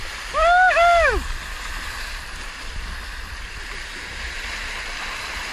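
Sea water rushing and splashing along the hull of a canoe moving at speed, a steady hiss. A brief two-syllable shout about a second in.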